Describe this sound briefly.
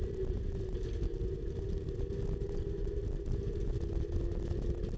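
Mazda MX-5 race car's four-cylinder engine running hard at high revs, heard from inside the open cockpit over a heavy low rumble of wind and road noise.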